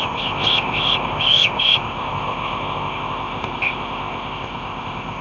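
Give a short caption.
Ospreys calling.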